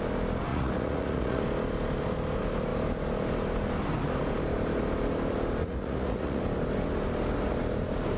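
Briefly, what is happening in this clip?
2017 Husqvarna 701 Supermoto's single-cylinder engine pulling up through the gears.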